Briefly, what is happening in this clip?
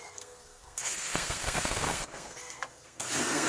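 Pressure washer jet spraying water into a car's AC condenser fins: a steady hiss that stops and starts again several times as the trigger is released and pulled.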